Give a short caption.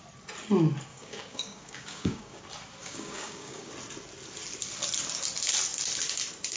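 Close-up eating sounds: lettuce and herb leaves crinkling as they are wrapped around a fried pork spring roll.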